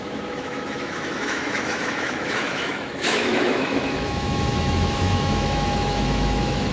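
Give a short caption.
Mitsubishi ML3015LVP Plus II 4000 W CNC laser cutter running while it cuts sheet metal: steady machine noise with faint whining tones.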